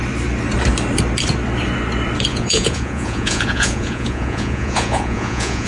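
Small scattered clicks and taps of a plastic scale-model chassis being handled and lifted off a paper template, with one sharper click about two and a half seconds in, over a faint low room hum.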